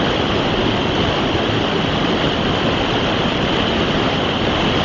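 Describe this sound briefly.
Fast-flowing creek rushing over rocks through whitewater rapids: a steady, even rush of water.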